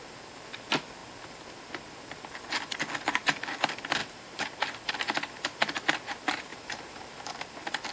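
Computer keyboard keys clicking under a cat's paws: one click about a second in, then an irregular clatter of key presses that stops shortly before the end.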